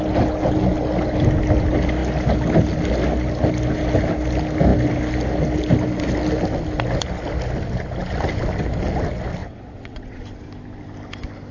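Water rushing and splashing along an inflatable dinghy's hull as it cruises under an electric trolling motor, with wind on the microphone and a steady hum from the motor. About nine and a half seconds in, the sound drops abruptly to a much quieter background.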